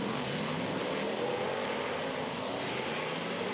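Several F1 stock cars' big V8 engines running and revving together on a dirt track: a loud, steady engine din whose pitch rises and falls as the drivers work the throttle.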